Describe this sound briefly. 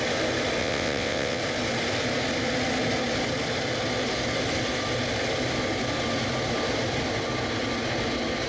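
Boeing 777-300ER's GE90-115B turbofan jet engines running steadily at taxi power as the airliner taxis, a continuous jet rumble with a high whine over it.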